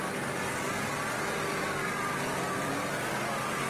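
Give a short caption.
Diesel mega mud truck engines running under load in a mud pit: a steady, heavy engine drone.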